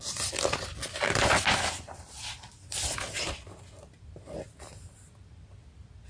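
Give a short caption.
Paper pages of a picture book being turned and handled.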